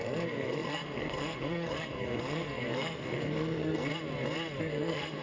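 Two-stroke racing kart engine heard onboard, its pitch swooping up and down over and over, a bit more than once a second, with a steady hiss of wind behind it.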